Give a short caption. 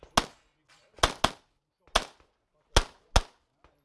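Pistol shots fired in quick succession on a practical-shooting stage.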